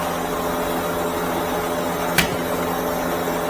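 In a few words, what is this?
trim panel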